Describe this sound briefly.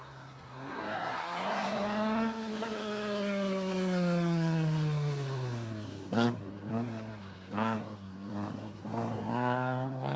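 Lotus Elan's twin-cam four-cylinder engine revving up and down as the car accelerates and slows between cones, in several long rising and falling sweeps of pitch.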